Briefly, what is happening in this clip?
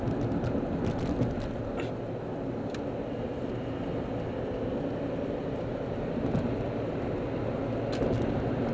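Steady in-cabin drone of a car cruising at freeway speed: engine hum with tyre and wind noise, and a few brief faint clicks.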